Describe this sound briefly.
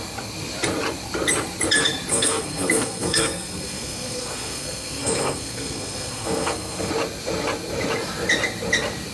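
Industrial sewing machine with a roller presser foot stitching a leather boot upper.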